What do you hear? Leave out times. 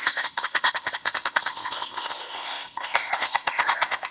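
Watercock calls.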